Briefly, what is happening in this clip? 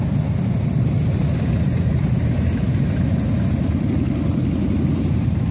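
A procession of touring motorcycles and trikes rolling slowly past one after another, their engines making a steady low rumble.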